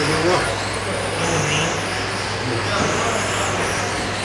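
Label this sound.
RC car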